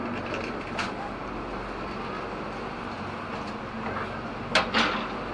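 Steady hum and rumble inside a standing passenger train carriage, with a sharp click about a second in and a few louder clattering knocks near the end.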